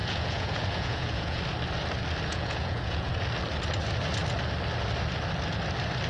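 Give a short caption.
Steady low rumble of a moving car heard from inside the cabin: engine and tyre noise on a snow-covered road, unchanging throughout.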